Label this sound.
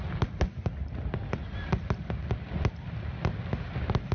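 fireworks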